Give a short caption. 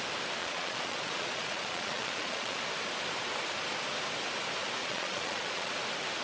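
Waterfall rushing: a steady, even hiss of falling water at close range, unchanging in level throughout.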